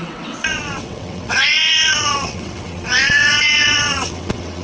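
A deaf-from-birth white tomcat meowing three times: a short falling meow about half a second in, then two long, drawn-out meows.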